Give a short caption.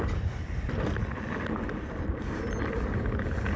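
Mountain bike riding down a dirt trail: tyres rolling over the ground with repeated bumps and knocks from the bike, and wind buffeting the microphone.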